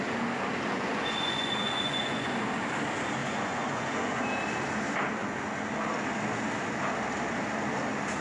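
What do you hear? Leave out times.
Loud, steady machinery noise with several short high-pitched squeals that come and go.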